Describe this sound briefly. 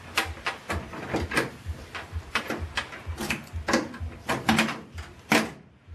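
Metallic clicks and clacks of a 1969 XW Ford Falcon's door lock being worked with the key and its chrome push-button door handle being pressed: an irregular run of clicks.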